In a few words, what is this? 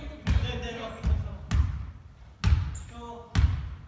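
basketball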